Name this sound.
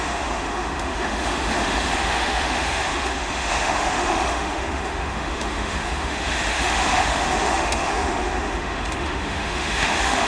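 waves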